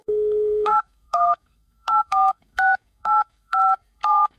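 Telephone dial tone, a steady single tone for about half a second, then eight short touch-tone keypad beeps as a phone number is dialled, spaced unevenly across the next few seconds.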